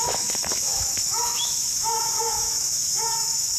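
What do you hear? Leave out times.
Steady high-pitched chorus of insects, faint.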